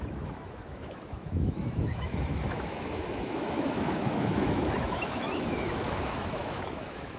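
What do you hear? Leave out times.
Sea surf breaking and washing in over shallow water.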